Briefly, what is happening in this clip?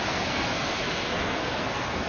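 Skógafoss waterfall's steady rushing roar of falling water.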